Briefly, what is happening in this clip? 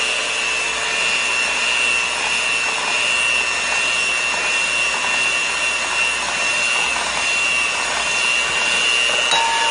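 Electric hand mixer running steadily, its beaters whipping instant coffee, sugar and hot water in a bowl with a steady whine.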